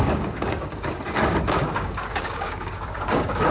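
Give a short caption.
Honda B18B1 four-cylinder engine of a mid-engine swapped Civic: a few sharp pops and knocks.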